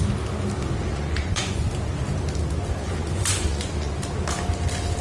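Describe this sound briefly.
A few light separate clicks and a brief rustle from a plastic TV remote and its silicone cover being handled and set down on a tile floor, over a steady low hum.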